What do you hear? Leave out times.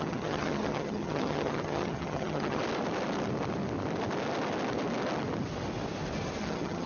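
Suzuki GSR's inline-four engine running at speed on track under heavy wind rush over the microphone.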